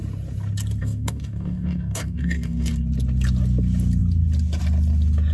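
Close-up chewing and biting of a fast-food sandwich and fries, with crisp clicking mouth sounds, over a long, low hummed "mmm" of enjoyment.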